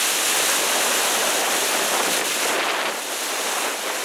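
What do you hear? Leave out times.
Floodwater rushing and churning close by, a loud steady rushing noise that changes abruptly several times.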